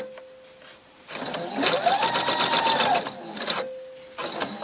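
Electric sewing machine stitching cotton fabric in short spurts. It runs briefly at the start, then for about two seconds with its motor pitch rising and falling as it speeds up and slows, and starts again briefly near the end. A faint steady hum fills the pauses.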